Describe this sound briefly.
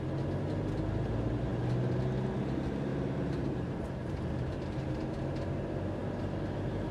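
Fiat Ducato diesel engine and road noise heard from inside a motorhome's cab while driving.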